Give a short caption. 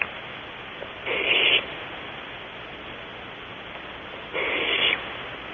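Barn owl nestlings giving rasping, hiss-like begging calls.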